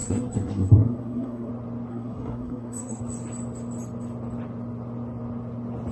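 Steady low hum of room machinery, with a couple of soft knocks in the first second and faint high clinks about three to four seconds in as two dogs move about on a rubber floor.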